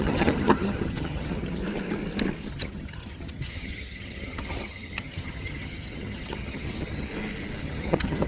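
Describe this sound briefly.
Mountain bike ridden over a dirt singletrack trail: rumbling tyre and trail noise with scattered clicks and rattles from the bike.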